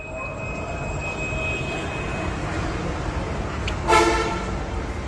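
Steady low rumble of background noise, with one short horn toot about three and a half seconds in.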